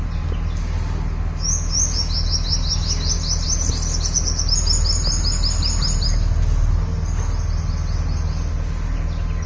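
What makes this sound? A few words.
bird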